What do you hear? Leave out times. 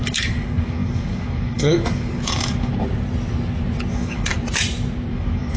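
Metallic clicks and clinks of a Glock 43X pistol being handled to clear a double feed, with its slide locked back. About seven short, sharp clicks come at irregular intervals.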